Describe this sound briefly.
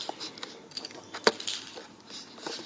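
Kittens batting a small plastic ball toy on a string: irregular clicks, rattles and short scratchy rustles, coming in flurries with quieter gaps between.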